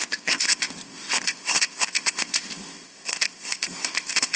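Small blue-handled scissors snipping moustache hair close to the face: a quick run of sharp snips, a short pause about three seconds in, then more snipping.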